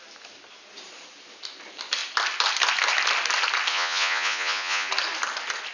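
Audience applause breaking out about one and a half seconds in after a few scattered claps, a dense patter of many hands, then stopping abruptly near the end.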